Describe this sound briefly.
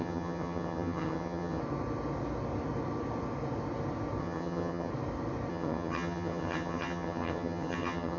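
Electric train running steadily along the track, heard from inside the driver's cab: a constant rumble with a faint steady hum and scattered light clicks.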